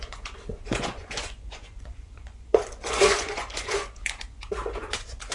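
Packaging crinkling and rustling in irregular crackles as merchandise is handled and unwrapped, loudest about three seconds in.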